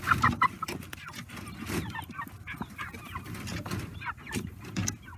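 Cornish Rock broiler chickens making short calls, several in quick succession at the start and then scattered quieter ones, mixed with scattered sharp clicks.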